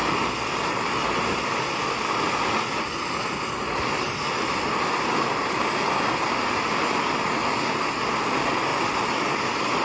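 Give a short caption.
Kerosene pressure stove burner, pumped up and burning.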